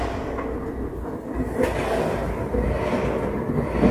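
Front-loading washing machine with an inverter motor, its drum turning a load of wet clothes before it speeds up into the fast spin: a steady low rumble.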